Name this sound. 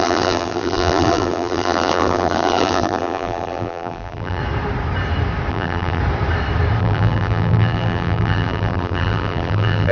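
passenger train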